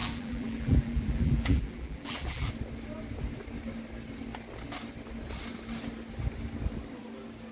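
Workshop sounds: a few scattered knocks and clatters of handled metal over a steady low hum.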